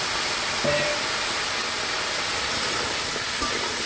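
Food frying in hot oil in a cooking pan: a loud, steady sizzle.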